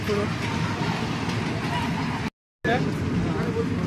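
Indistinct voices of people talking at a distance over a steady outdoor rumble. The sound cuts out completely for a moment about two and a half seconds in.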